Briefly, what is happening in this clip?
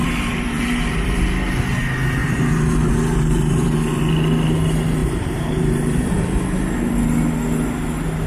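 The Ogasawara Maru ferry's engines running as it berths: a steady low drone with a deep rumble, its low tones shifting slightly in pitch.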